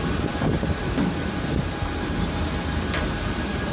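Airport apron noise: a steady hum and rumble with a thin, high steady whine from jet aircraft on the apron, broken by a few light knocks.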